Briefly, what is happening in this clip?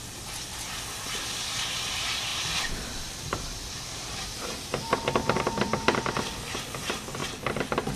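Garlic, ginger and shallots sizzling in hot chicken fat in a pan, a steady hiss.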